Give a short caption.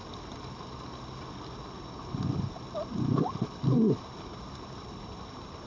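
Red foxes making short vocal sounds while feeding side by side at the food plates.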